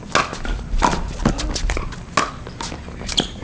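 Pickleball rally: four sharp pops of paddles striking the hollow plastic ball, about a second apart at uneven intervals, with fainter ticks between.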